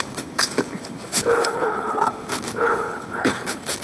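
An animal's short whining calls, repeated about once a second, with a few sharp clicks between them.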